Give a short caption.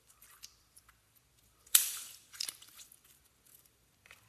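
Pink slime with clay mixed in being stretched, folded and squeezed by hand, giving scattered small wet clicks and crackles.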